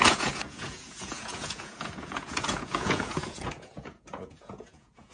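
Kraft-paper mailing envelope being torn open and rustled as it is pulled apart, then quieter handling with a few light clicks and a sharp knock near the end.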